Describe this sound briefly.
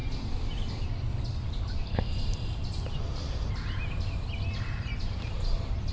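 Steady low rumble of outdoor background noise.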